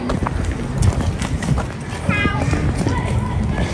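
A chicken gives one short call, stepping down in pitch, about halfway through, over faint scattered clicks and scuffs.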